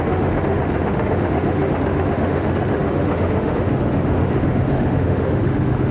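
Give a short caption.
Tea-processing machinery running steadily: a loud, continuous mechanical drone with a low hum.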